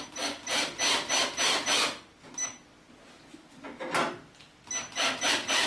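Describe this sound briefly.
Cordless drill driving self-tapping screws into the saw's steel braces, in four bursts, each a fast regular pulsing.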